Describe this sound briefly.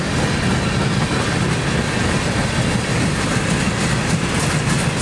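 Freight train cars rolling past close by, steel wheels clattering over the rail joints.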